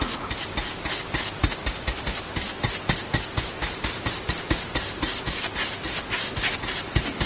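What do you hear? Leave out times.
Stiff-bristled brush scrubbing graphite wax into an ornate cast-iron base in quick, even back-and-forth strokes.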